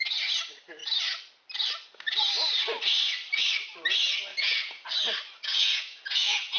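Monkeys calling loudly and shrilly over and over, about two calls a second.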